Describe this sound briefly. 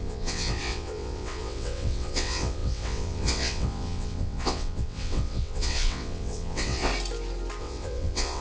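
A metal spatula stirring and scraping sabudana khichdi in a pan, with sizzling as it fries and irregular clinks against the pan.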